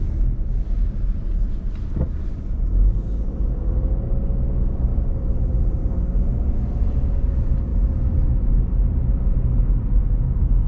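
Car driving along a paved road, heard from inside the cabin: a loud, steady low rumble of road and engine noise.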